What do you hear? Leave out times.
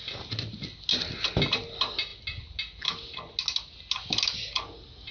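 Hand ratchet with a socket extension clicking in irregular short runs as bolts are run down on an aluminium engine adapter plate.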